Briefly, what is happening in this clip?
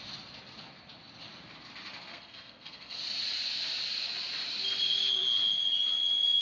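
A freight train of yellow open box wagons rolls past, its wheels clicking irregularly over the rail joints.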